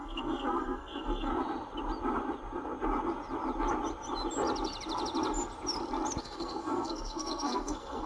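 LNER V2 class 2-6-2 steam locomotive working hard uphill with a heavy freight, its exhaust beat steady and rhythmic. Small birds chirp and trill over it, mostly in the second half.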